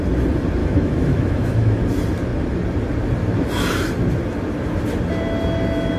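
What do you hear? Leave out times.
TTC Bombardier Flexity streetcar running, heard from inside the car: a steady low rumble from the wheels and drive, with scattered clicks and rattles.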